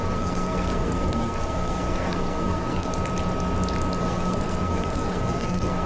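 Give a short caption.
Bare hands squelching and squishing through raw chicken pieces in a thick yogurt and spice marinade in a glass bowl, a continuous wet mixing sound made of many small ticks, over a steady background hum.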